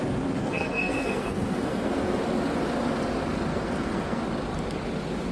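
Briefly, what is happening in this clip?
Tatra T3-type tram arriving at a stop.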